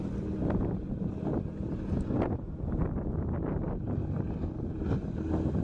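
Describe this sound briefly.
Jet boat with a Berkeley jet pump running on a river, the pump's water circulation and wind louder than the engine.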